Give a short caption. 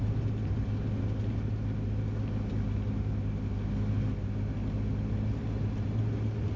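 Steady engine and road drone heard from inside a moving vehicle, with a constant low hum.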